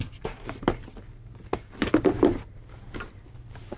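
Handling noise on a table: a scatter of light knocks, taps and rustles as fabric lunch bags and a small plastic water bottle are moved, with a few louder knocks about two seconds in.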